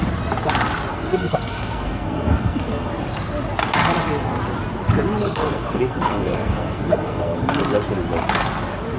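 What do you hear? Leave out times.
Squash ball struck by rackets and hitting the walls of a glass court during a rally.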